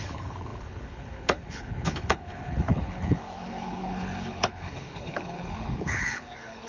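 A heavy cleaver chopping fish on a wooden log chopping block: a few sharp, separate chops. Road traffic runs underneath.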